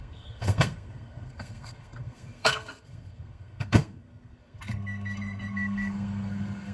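A few sharp knocks and clicks as a microwave oven's door is handled and its control buttons pressed, then about five seconds in the microwave starts running with a steady low hum.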